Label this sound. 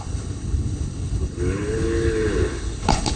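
cow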